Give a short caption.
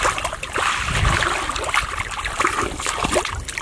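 Hands sloshing and groping through shallow muddy water, with irregular small splashes and drips.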